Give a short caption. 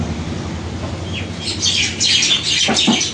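Small birds chirping in quick repeated calls.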